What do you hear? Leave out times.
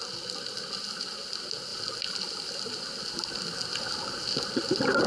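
A scuba diver breathing through a regulator underwater.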